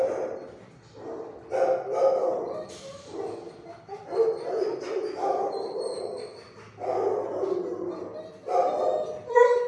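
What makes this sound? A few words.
dog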